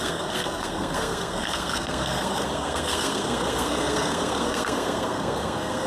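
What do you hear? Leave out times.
Steady rushing noise of wind on the microphone, with scattered light clicks and knocks now and then.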